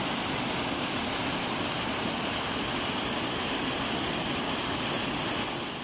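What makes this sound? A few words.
waterfall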